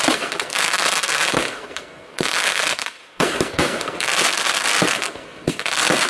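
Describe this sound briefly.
Total FX Caged Tiger Unleashed firework barrage firing.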